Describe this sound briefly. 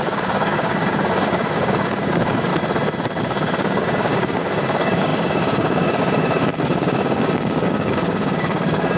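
UH-60 Black Hawk helicopter in flight, heard from on board: a loud, steady rush of rotor and twin turboshaft engine noise with several steady high whining tones over it.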